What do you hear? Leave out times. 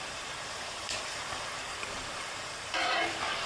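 Tapioca chips sizzling steadily as they deep-fry in hot oil, the chips browning as they near done. A few short clinks of the metal slotted spoon against the pot break in.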